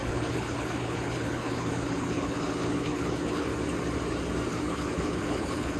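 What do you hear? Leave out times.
Steady hum of running shop machinery.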